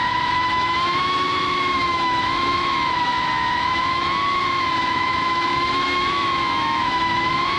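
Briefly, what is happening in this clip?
Cinewhoop FPV quadcopter's motors and ducted propellers whining steadily, the pitch wavering gently up and down with small throttle changes as it flies low.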